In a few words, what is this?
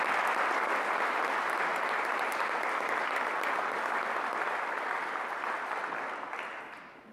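applause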